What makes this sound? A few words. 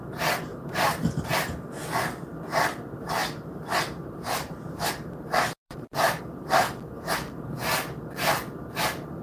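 dog brushing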